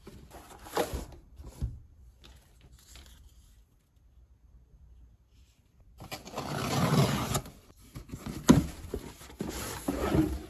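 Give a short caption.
Cardboard box being opened and unpacked by hand: the lid scraping and thudding.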